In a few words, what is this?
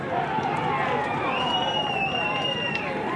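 catcher's mitt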